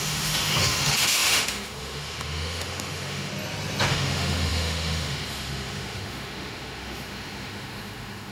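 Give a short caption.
Side-loader garbage truck at work: its engine and hydraulics run steadily under several sharp knocks and bangs as bins are handled.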